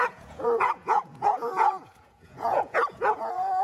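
A pack of hounds, coonhounds among them, barking and yelping in a quick run of short calls, then one long drawn-out bay near the end.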